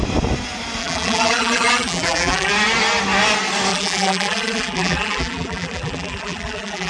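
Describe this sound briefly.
Racing go-kart engines revving, their pitch rising and falling again and again as they run through the turns.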